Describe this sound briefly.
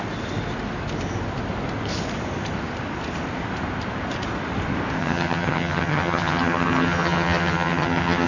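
Road traffic: cars driving by.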